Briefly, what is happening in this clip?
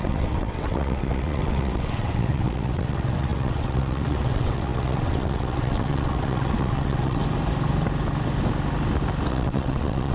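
Royal Enfield Classic single-cylinder engine and exhaust running steadily at highway cruising speed, heard from the bike's own handlebars, under a constant rush of wind and road noise.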